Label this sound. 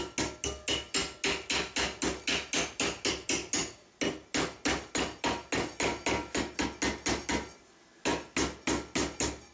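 hammer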